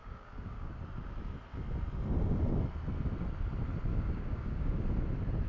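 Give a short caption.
Yamaha Mio M3 automatic scooter with an upgraded CVT accelerating hard from a standstill, its single-cylinder engine running up as speed builds.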